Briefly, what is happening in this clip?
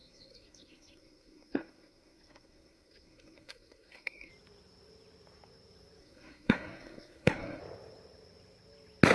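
Shotgun shots at a dove shoot.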